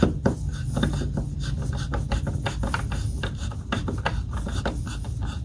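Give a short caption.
Hand screwdriver driving the clamp-tab screws of a plastic remodel electrical box: a quiet, busy run of small clicks and scraping as the screw turns and the tabs draw the box tight against the drywall.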